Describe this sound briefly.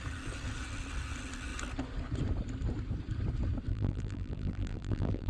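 Cyclocross bike being ridden over rough ground: loud, steady wind buffeting on the microphone, with a dense rattle of the bike and tyres over the terrain.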